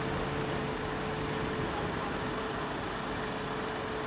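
Steady motor-vehicle engine and road-traffic noise, with a thin steady hum. About four seconds in, the sound changes sharply and a deeper engine drone takes over.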